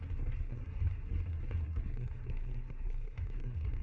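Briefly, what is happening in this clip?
Can-Am Outlander 1000 XT-P ATV's V-twin engine running at a steady cruise on pavement, its even engine note over a constant low rumble of wind and road.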